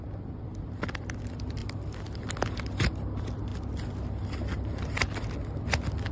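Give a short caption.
Plastic packaging crinkling as it is handled.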